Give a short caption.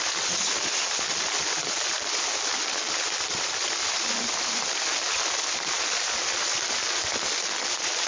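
Steady rain falling, with the patter of individual drops.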